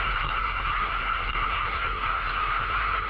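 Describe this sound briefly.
Vintage Talbot car driving steadily at road speed: a constant rush of wind and road noise with a low hum underneath.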